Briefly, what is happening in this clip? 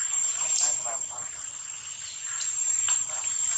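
Steady high-pitched insect drone, with short scattered chirps and clicks over it.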